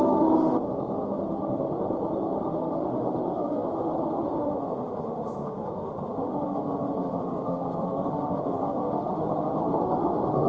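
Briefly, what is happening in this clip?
Electric motor and geartrain of a scale RC rock-crawler truck whining steadily as it crawls over roots and rocks.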